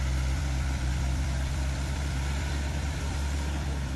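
Off-road 4x4's engine running steadily at a constant pitch, a loud low drone.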